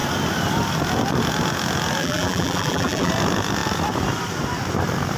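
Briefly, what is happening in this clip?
Steady rumble of cart wheels and traffic on a road, with wind on the microphone, heard from a moving cart.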